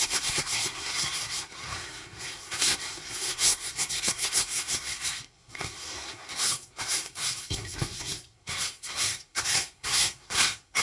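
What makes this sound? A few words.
scrubbing brush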